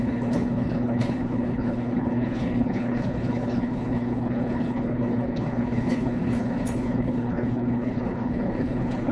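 Steady electrical hum of the refrigerated vending machines running, with a few light clicks as keypad buttons are pressed.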